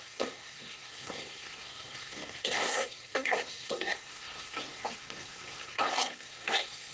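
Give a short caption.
Ground meat sizzling in a nonstick pan, with a steady high hiss, while a metal spoon stirs it, scraping and knocking against the pan in irregular clicks.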